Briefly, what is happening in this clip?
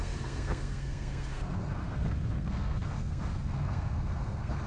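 Small boat's engine running steadily with wind buffeting the microphone and water noise; the sound shifts abruptly several times.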